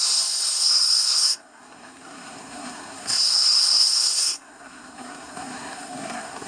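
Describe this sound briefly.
A grinding machine's motor runs steadily while a steel twist drill bit is ground against its emery wheel.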